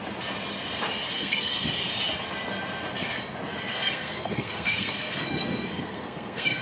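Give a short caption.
Freight cars of a long train rolling past on the rails: a steady rumble of wheels on track with clatter and many short high-pitched wheel squeals.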